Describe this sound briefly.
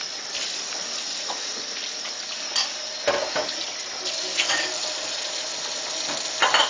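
Kitchen faucet running steadily into a stainless steel sink during hand dishwashing.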